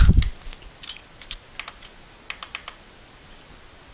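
Computer keyboard and mouse clicking: a dozen or so light, scattered clicks spread over about two seconds.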